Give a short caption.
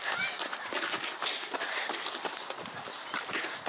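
Phone microphone handling noise as the phone is moved about and fingered, with a rustling hiss and a few sharp knocks.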